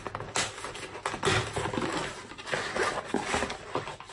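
Cardboard parcel being opened and unpacked by hand: rustling and scraping of cardboard and packaging, with scattered sharp knocks, the loudest about one and a half seconds in.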